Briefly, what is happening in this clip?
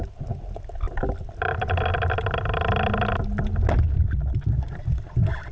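Underwater sound picked up through an action camera's housing: an uneven low rumble of moving water, with scattered knocks and clicks and a faint steady hum.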